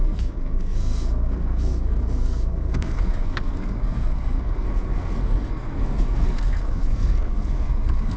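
Steady low rumble of a four-wheel-drive's engine and tyres as it drives along beach sand, heard from inside the cabin, with a couple of light clicks about three seconds in.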